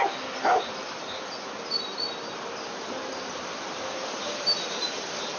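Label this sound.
model locomotive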